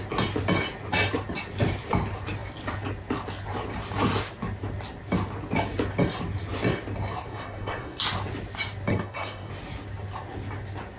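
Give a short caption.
Close-miked eating sounds: a man chewing mouthfuls of garlic fried rice and beef pares eaten by hand, with many short wet smacks of lips and fingers.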